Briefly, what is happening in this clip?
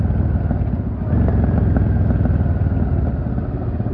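Yamaha XVS650 V-Star bobber's V-twin engine while riding in traffic. Its pitch falls as the bike slows.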